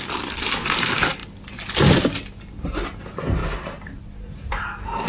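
Plastic wrapping crinkling and rustling as it is pulled out of a cardboard box and handled, with one sharp knock about one and a half seconds in.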